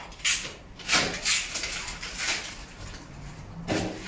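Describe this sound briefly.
TESCON EXTORA adhesive tape being unrolled and pressed onto a SOLITEX EXTASANA membrane joint with a PRESSFIX tool.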